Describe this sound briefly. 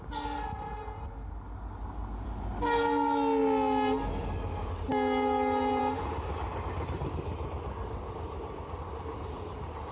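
WDP-4B diesel locomotive sounding its multi-tone horn.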